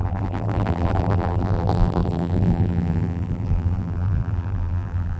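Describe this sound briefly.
A car driving over the crossing and past.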